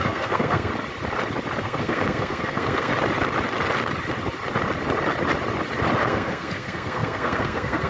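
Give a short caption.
Passenger train coach running along the track, heard from its open door or window: a steady rumble of wheels on rails mixed with wind buffeting the microphone.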